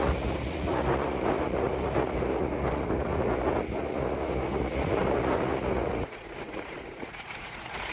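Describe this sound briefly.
Rough typhoon surf breaking and washing over a rocky, pebbly shore, with wind buffeting the microphone.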